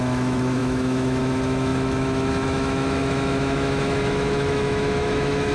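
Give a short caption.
Small single-cylinder engine of a Bambino go-kart, heard from onboard, running flat out at a near-constant high pitch that creeps slowly upward with a few small dips and steps. A steady rush of wind and tyre noise runs under it.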